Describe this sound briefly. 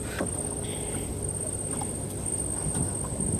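Steady high-pitched insect trill over quiet riverside ambience.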